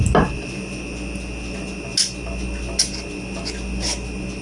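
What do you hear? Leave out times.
A plastic measuring cup tapping and scraping against paper cupcake liners in a metal muffin tin as batter is scooped in: a few scattered light clicks and knocks.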